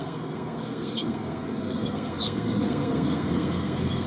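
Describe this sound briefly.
Small birds chirping.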